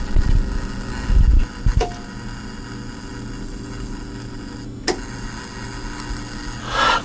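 A low, steady hum with a few scattered sharp clicks and knocks and a couple of low thuds in the first half. Near the end comes rustling, as a person shifts on a couch.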